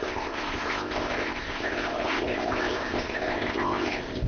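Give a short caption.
Toilet brush scrubbing inside a toilet bowl, with water swishing and splashing.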